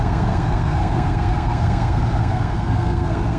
Mont-Saint-Guibert, Belgique - Combine harvester
A combine harvester in the fields, harvesting the wheat.